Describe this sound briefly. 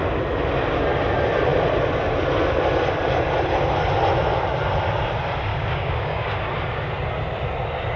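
Airbus A320 airliner's CFM56 jet engines on landing.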